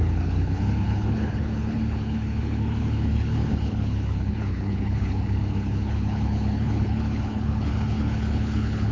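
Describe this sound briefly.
ATV engine running steadily.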